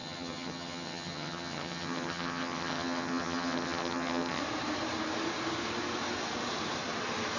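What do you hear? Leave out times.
Paris Métro MP 73 rubber-tyred train running, heard from the driver's cab.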